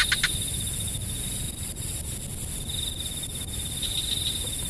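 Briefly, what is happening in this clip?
Insects trilling in the vegetation: a high, rapidly pulsing trill that comes and goes over a steady higher drone.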